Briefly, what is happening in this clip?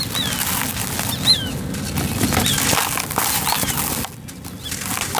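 Dry sand-and-cement mix being crumbled and rubbed by hand: a gritty crackling and crunching of crumbs and powder, with many small clicks as bits break and fall.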